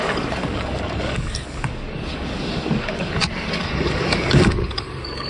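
Water splashing and sloshing against a kayak's hull as it is paddled out through small surf, with a sharp knock a little past halfway and a louder thump about a second later.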